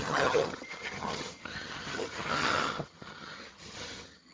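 Rustling and handling noise from a backpack being closed and from moving through dry leaf litter and brush, coming in several short noisy bursts.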